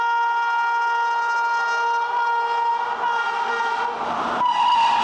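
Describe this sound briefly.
Locomotive horn held in one long, steady blast as an express train approaches at speed.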